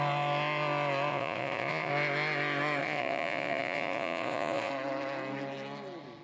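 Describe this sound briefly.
Racing buggy engines revving high, the pitch rising and falling as they accelerate, change gear and lift off.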